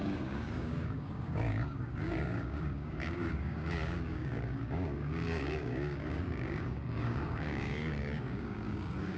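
Several motocross dirt bike engines running and revving as the bikes race round a dirt track, their pitch rising and falling over and over.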